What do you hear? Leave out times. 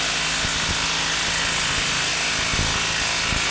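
Makita 18V cordless 3/8-inch impact wrench hammering steadily on its highest speed setting as it drives a long screw into a wooden log.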